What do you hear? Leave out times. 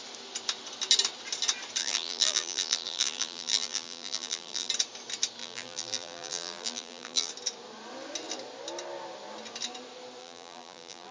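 Wrench working the nut on the outer tie rod end's stud at a BMW E46 steering knuckle.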